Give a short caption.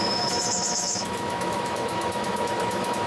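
Metal lathe running with a steady whine while a lathe tool takes a heavy roughing cut on a metal disc, 100 thousandths a pass.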